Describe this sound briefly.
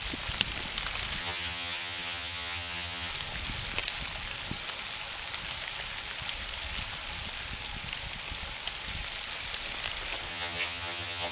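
Steady rain falling on leaf litter and bare branches, with scattered single drops ticking louder.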